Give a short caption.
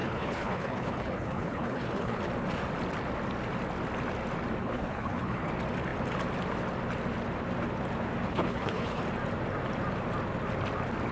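The car ferry Ferry Hinase's diesel engines running with a steady low hum as the ship moves slowly through the water, with the wash of water and some wind on the microphone. A few faint clicks stand out now and then.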